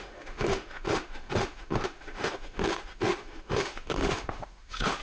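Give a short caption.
A person biting and chewing thin slabs of matcha-powdered ice.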